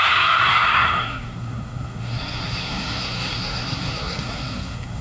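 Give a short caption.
Lion's breath (simhasana pranayama).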